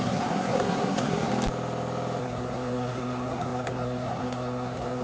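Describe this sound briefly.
A boat's engine running steadily with a low, even drone.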